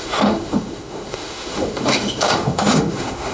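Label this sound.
motorcycle axle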